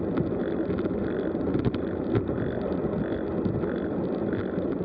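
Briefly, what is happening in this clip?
Steady wind rushing over the action camera's microphone.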